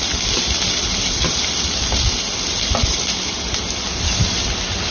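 Finely chopped onions sizzling steadily as they go into hot oil in a kadhai. A few light taps and scrapes come from a steel spatula pushing the onions off a plate into the pan.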